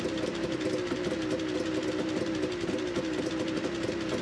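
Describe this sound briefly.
Tracked four-wheeler's engine idling loudly and steadily.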